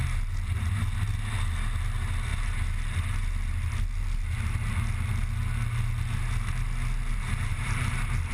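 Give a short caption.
Car engine and tyre noise heard from inside a moving car's cabin, a steady low drone.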